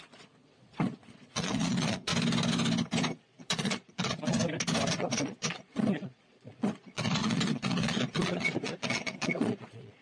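A power tool working into the brick and plaster at the edge of the wall opening, in three bursts of two to three seconds each with short pauses between them.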